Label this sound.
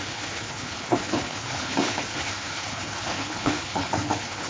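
frying food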